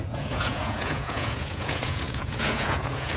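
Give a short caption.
Gritty charcoal powder and granules being crumbled between fingers and sprinkled back onto a heap: a continuous dense crunching and fine crackling.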